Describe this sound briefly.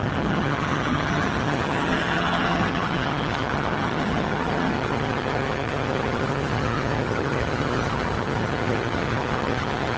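Motorcycle engine running at low speed in slow-moving street traffic, a steady low hum under tyre and traffic noise.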